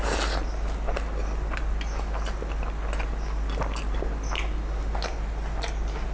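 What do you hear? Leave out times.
Close-miked eating sounds: chewing and many short mouth clicks as people eat masala fried rice and egg curry by hand.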